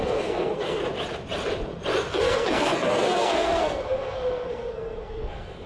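Traxxas Sledge 1/8-scale electric RC truck driving on asphalt: its brushless motor whines, the pitch rising and falling with the throttle, with short bursts of tyre noise between about a half and three and a half seconds in. The whine then fades as the truck drives off into the distance.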